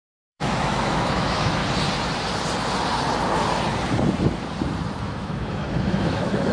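Road traffic going by: cars and a lorry with steady tyre and engine noise, starting suddenly about half a second in. Near the end a Tatra tram draws close on its rails, adding a low steady hum.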